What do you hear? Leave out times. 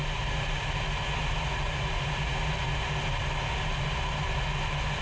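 Fighter jet in flight heard from inside the cockpit: a loud, steady drone of engine and rushing air.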